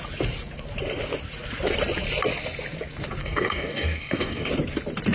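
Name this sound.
boat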